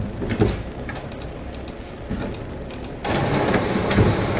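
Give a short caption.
Irregular light clicking and clattering of desk handling.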